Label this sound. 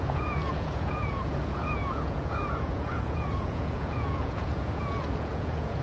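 waterbird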